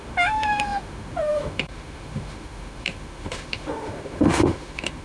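Cat meowing twice, two short calls, the second falling slightly in pitch, then a louder short sound about four seconds in, with a few faint clicks between. The calls are a mother cat calling her kittens to gather.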